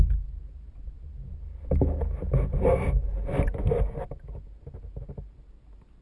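Water splashing and churning, heard from underwater through a GoPro's waterproof housing. It opens with a sharp knock, then about two seconds of dense, crackling splashing about two seconds in, which fades out.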